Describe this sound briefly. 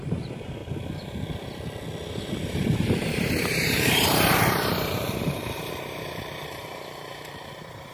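A road vehicle passing close by.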